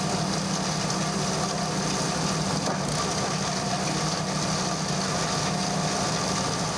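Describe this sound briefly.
Plastic bottle shredder driven by a small engine, running steadily while plastic bottles are chopped into flakes, with crushing and cracking of plastic over the engine's steady hum.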